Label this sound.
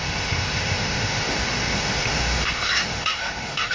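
ladle tapping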